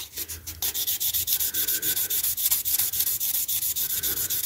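Nail buffer file rubbed quickly back and forth over a clear plastic model window unit. The faint scratchy strokes come at about four or five a second and settle into a steady rhythm about a second in. This is the fifth grade of buffer, sanding scuffs and pitting out of the glazing.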